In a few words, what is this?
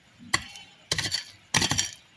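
pickaxe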